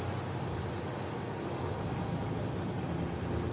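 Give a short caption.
NABI 416.15 transit bus under way: a steady diesel engine drone with road noise, and a faint whine that comes and goes.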